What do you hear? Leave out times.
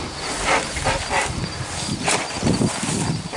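Irregular rustling and crackling of hands working electrical tape around a pump's drop wire, nylon safety rope and black poly pipe.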